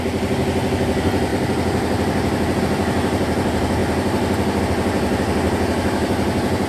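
Truck engine idling steadily with an even, rapid pulse.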